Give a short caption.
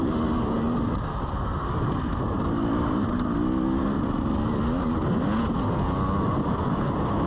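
Single-cylinder two-stroke engine of a 2017 KTM EXC 300 enduro dirt bike under hard riding, its pitch rising and falling again and again as the throttle is opened and shut.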